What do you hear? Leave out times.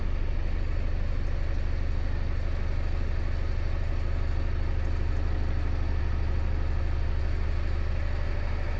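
DAF LF45's 160 bhp turbocharged diesel engine idling steadily, heard from inside the truck's cab as a low, even rumble.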